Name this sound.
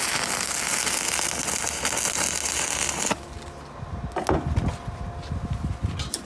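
angle grinder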